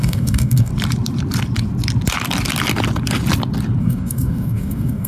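Small clear plastic zip bag crinkling and crackling in the hands as it is pulled open and a bead strand is taken out, with one sharp snap a little over one and a half seconds in.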